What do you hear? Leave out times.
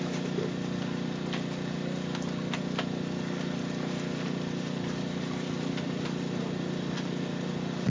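A steady low hum through a PA system.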